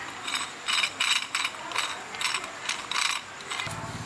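Ratchet wrench clicking in short irregular spurts, about a dozen sharp metallic clicks, as a hex bolt is tightened into a steel bracket. Near the end a steady low hum comes in.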